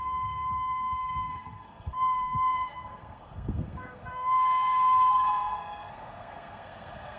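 Locomotive horn of the approaching Sealdah Duronto Express sounding in a series of blasts: one long, two short, then another long one about four and a half seconds in. Near the end the rumble of the oncoming train grows louder.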